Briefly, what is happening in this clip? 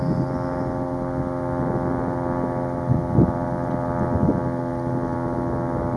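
Towboat's diesel engines droning steadily as it pushes barges, a constant many-toned hum.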